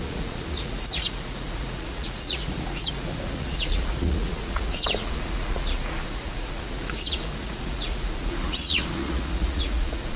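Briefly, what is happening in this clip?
Puma cubs chirping.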